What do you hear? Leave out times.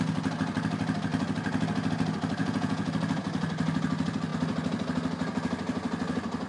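2006 Honda CRF450X single-cylinder four-stroke dirt bike engine idling steadily.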